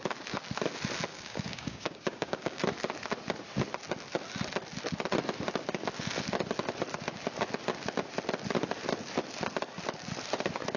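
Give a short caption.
Consumer firework cakes firing at once from several stations during a finale.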